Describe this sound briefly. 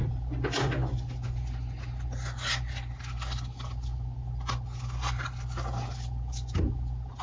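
Cream cheese being emptied from a plastic tub into a glass bowl: soft scraping and light clicks of handling.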